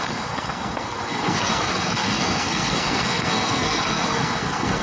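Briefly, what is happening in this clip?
Wind buffeting the microphone while riding a two-wheeler through road traffic, over a steady low engine hum.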